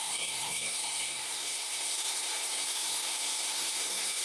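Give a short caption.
Steady high-pitched hiss with faint steady tones beneath it, unchanging throughout.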